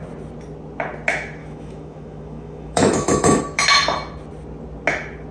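Metal measuring cup clinking against the inside of a large glass jar while powdered sugar is scooped out. Two light knocks come about a second in, then a quick run of ringing clinks around three seconds in, and one more near the end.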